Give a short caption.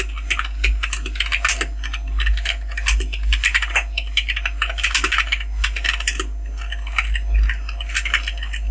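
Typing on a computer keyboard.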